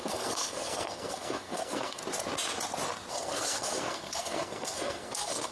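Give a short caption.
Chewing of freezer frost, picked up close by a clip-on microphone: dense, irregular crunching and crackling of ice between the teeth.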